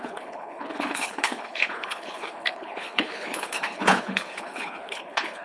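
Cutlery clinking against bowls as people eat soup: scattered light clinks, with one louder clink about three and a half seconds in.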